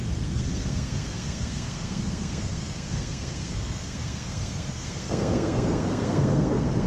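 Thunder rumbling low under a steady hiss of rain; about five and a half seconds in, a louder peal of thunder breaks in abruptly and rolls on.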